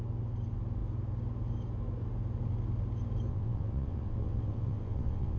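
Steady low electrical hum with faint hiss: the recording's background noise, with no other distinct sound.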